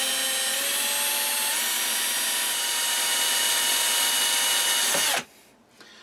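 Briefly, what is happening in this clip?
Cordless drill driving a lathe tool-post drill spindle, its motor running with a steady whine as the bit drills through the work.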